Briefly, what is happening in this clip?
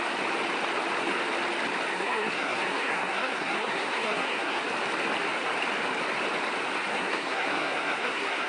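Shallow stream rushing steadily over rocks and spilling down small cascades, an even, unbroken sound of flowing water.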